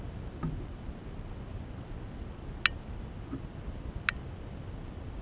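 Two sharp, very brief clicks about a second and a half apart, over faint steady hiss.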